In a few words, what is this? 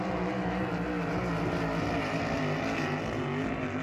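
hydroplane engine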